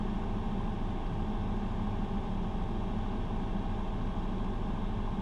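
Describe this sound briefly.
Cessna 172's piston engine and propeller running steadily in flight, heard as an unbroken drone inside the cockpit.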